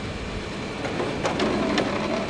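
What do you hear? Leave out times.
FBR Hadrian X bricklaying robot at work: its machinery runs with a steady mechanical noise, broken by scattered sharp clicks and clanks.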